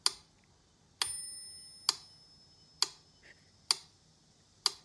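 Steady clock-like ticking, about one tick a second. About a second in, one tick is followed by a bright bell-like ring that fades over about a second.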